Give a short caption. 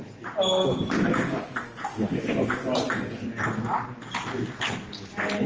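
Table tennis balls clicking sharply and irregularly off bats and tables, with indistinct chatter of voices.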